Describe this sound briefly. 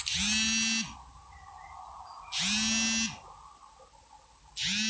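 Smartphone vibrating with an incoming call.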